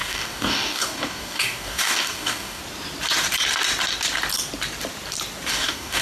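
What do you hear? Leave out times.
Lay's potato chips being bitten and chewed: a handful of loud crisp crunches as new bites are taken, with softer crackly chewing in between.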